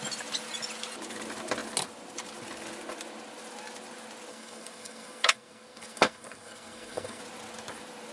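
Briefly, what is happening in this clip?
Rag and paper towel rubbing and handling over the cast aluminium housing of a vintage Porter-Cable belt sander.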